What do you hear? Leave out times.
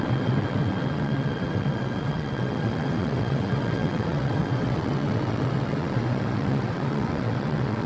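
KTM Komuter electric train running into the platform.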